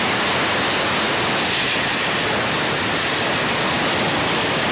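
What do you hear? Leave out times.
Merchant Navy class steam locomotive 35018 'British India Line' sounding a short whistle.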